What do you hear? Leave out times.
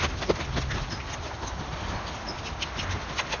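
A saddled three-year-old mustang moving in a sand pen.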